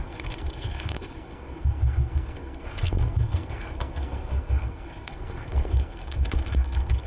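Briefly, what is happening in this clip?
Irregular small clicks and taps of plastic and metal model-locomotive parts being handled and fitted together by hand on a workbench, with soft low thuds as the parts and bench are touched.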